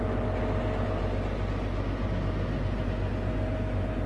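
Diesel locomotive of the Kalka–Shimla narrow-gauge train idling at a halt: a steady low engine hum with a constant higher tone over it.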